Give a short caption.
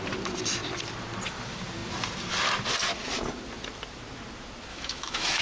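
Rustling and handling noise inside a car cabin.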